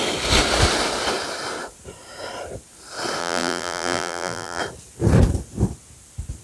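A person blowing hard through the mouth onto wet acrylic paint to spread a bloom pour: two soft, breathy blows of a second or two each, then a short, louder thump about five seconds in.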